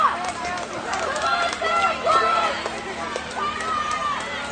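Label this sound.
crowd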